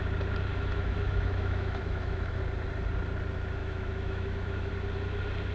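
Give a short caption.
Motorcycle engine running steadily as the bike rides a dirt trail.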